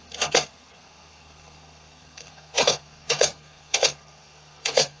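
Computer keyboard keys being pressed: about eight short, separate clicks, two near the start and the rest in small groups later on.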